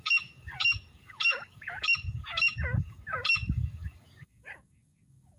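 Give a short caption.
Female grey francolin calling.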